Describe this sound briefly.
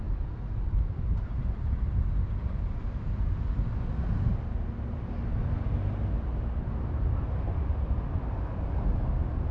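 Steady, fairly loud low rumble of outdoor background noise with no distinct events.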